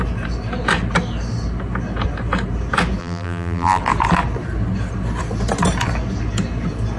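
Scattered light clicks and clatters of metal screws and hand tools being handled and picked over on a workbench, with a quick run of clicks about three and a half seconds in.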